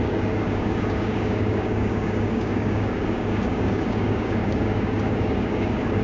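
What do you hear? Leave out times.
Combine harvester running steadily as it drives through the field: a constant, even engine and machinery drone.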